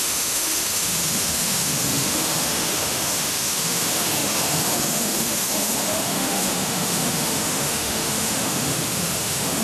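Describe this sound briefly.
Car-wash pressure washer lance spraying foam in a steady loud hiss, with a low steady hum beneath it.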